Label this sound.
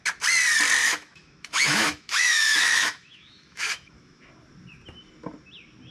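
cordless drill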